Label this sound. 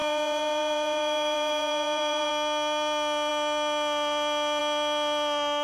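commentator's voice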